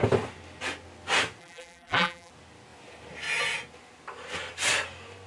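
Metal handling noises at a bandsaw table while the rip fence is set: several short knocks and clicks, one sharp click a little after two seconds, and a rubbing, scraping slide about three and a half seconds in.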